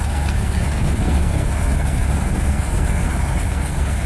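Multi-crop thresher running steadily under load as black gram plants are fed in, a continuous low machine hum with a rushing, rattling noise over it.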